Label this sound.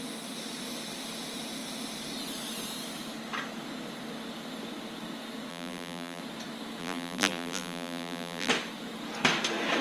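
welding, metal clanks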